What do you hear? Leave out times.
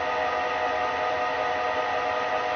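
CNC lathe turning a workpiece, its spindle running and the tool in the cut, giving a steady whine made of several held tones over a hiss of cutting noise.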